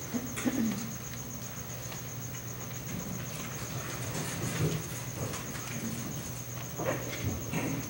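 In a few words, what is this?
room tone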